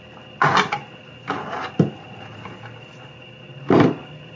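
Old iron horseshoe being put into a cut-open plastic jug of Evapo-Rust rust remover: a few short knocks of metal against the plastic and sloshes of the liquid. The loudest come about half a second in and near the end.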